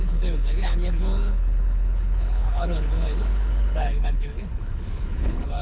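Low rumble of a moving vehicle under people talking; the rumble drops off suddenly about four seconds in.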